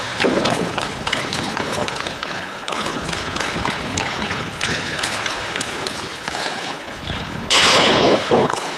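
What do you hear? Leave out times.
Hockey skate blades scraping and carving on rink ice, with sharp clicks and knocks of a stick on a puck during stickhandling.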